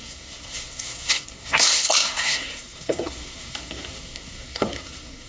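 Scattered clicks and knocks of a hinged wooden object being handled, the loudest clatter about one and a half seconds in.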